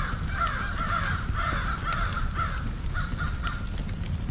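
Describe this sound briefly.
Crows cawing in about six bouts of rapid, repeated caws, separated by short pauses, over a steady low background rumble.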